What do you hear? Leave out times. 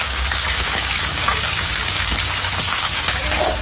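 Dried tonguefish (khô cá lưỡi trâu) frying in hot oil in a pan: a steady sizzle with many scattered small crackles and pops.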